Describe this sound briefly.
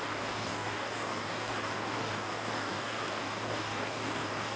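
Steady rush of running water, with short high bird chirps repeating over it and a low hum underneath.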